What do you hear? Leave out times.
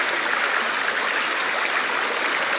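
Shallow mountain river rushing over a rocky bed: a steady, even rush of flowing water.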